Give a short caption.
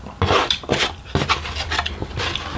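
A person eating black bean noodles (jajangmyeon): chewing.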